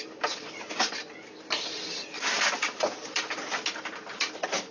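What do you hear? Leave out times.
Steel taping knife scraping and clicking against a metal mud pan and spreading joint compound over a drywall seam, in short irregular strokes.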